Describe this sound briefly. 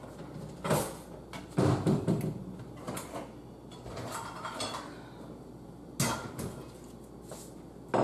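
Kitchen utensils clattering and clinking as a utensil drawer is rummaged through for a spoon, with a few sharp knocks at irregular intervals.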